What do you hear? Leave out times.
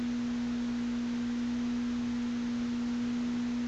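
A steady, unchanging single-pitch hum with a fainter tone an octave above it, like an electrical whine in the recording.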